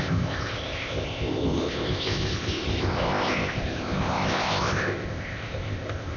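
City street traffic: cars passing close by, with tyre and engine noise swelling to a peak about three and a half to four and a half seconds in as a vehicle goes past, then fading.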